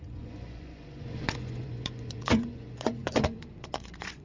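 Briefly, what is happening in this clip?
A car engine idling, with sharp clicks of hard plastic balls and toys dropping into a plastic tub.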